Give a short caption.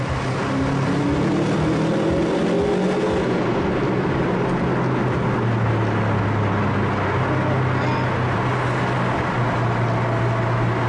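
Car engine and road noise heard from inside the cabin while driving through a road tunnel. The engine note rises and falls several times with the throttle.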